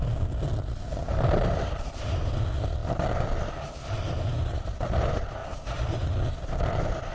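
Long fingernails scratching back and forth across a notebook's hard paper-covered cover, close to the microphones, in a run of repeated strokes that swell and fade.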